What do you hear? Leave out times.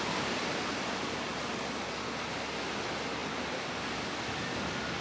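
Steady rushing wash of ocean surf breaking on a rocky reef shoreline.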